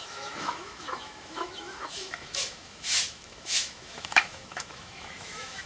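Chickens clucking softly, a scatter of short calls, with one sharp knock a little over four seconds in.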